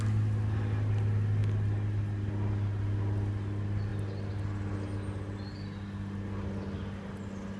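Steady low hum of an engine running at idle, slowly growing quieter, with a few faint bird chirps.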